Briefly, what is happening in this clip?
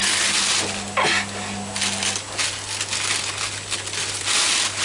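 Clear plastic bag crinkling and rustling as it is dragged and handled. It starts as short separate bursts.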